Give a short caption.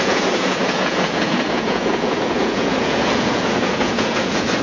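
Freight train cars rolling past: a steady, loud rumble and clatter of steel wheels on the rails.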